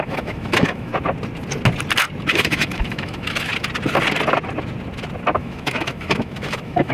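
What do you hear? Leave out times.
Metal pipe clamps and solid oak panels being handled on a table saw top: irregular clinks and knocks of steel on steel and wood.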